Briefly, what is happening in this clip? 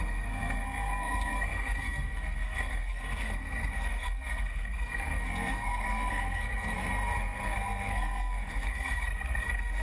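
Side-by-side UTV engine running steadily under load at speed on a dirt trail, with a strong low wind rumble on the hood-mounted camera's microphone.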